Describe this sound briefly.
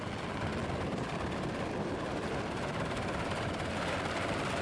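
Small light helicopter's rotor and engine running steadily while it hovers in close. The sound grows louder as it approaches.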